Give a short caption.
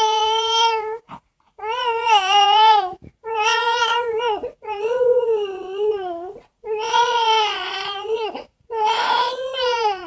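Infant crying.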